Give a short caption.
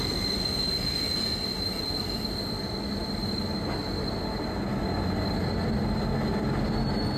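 SSR P-class diesel locomotives P18 and P16 hauling a maintenance train past at low speed, their engines making a steady low drone that grows louder as the locomotives come alongside.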